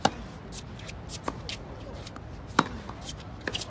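Tennis ball hits and bounces on a hard court: a sharp racket-on-ball pop about a quarter second in, with a forehand. Another loud pop comes near three seconds in, with fainter hits and bounces between and near the end.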